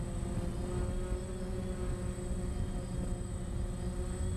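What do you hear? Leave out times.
DJI Phantom quadcopter's motors and propellers running in a steady buzzing hum, with a thin high whine held above it.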